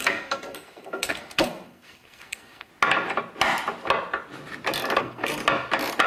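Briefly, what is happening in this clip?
Hand ratchet clicking rapidly as bolts are undone from a car's rear crash beam.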